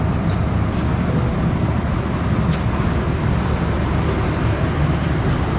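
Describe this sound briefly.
Steady low rumble of background noise on a factory floor, with a few faint ticks.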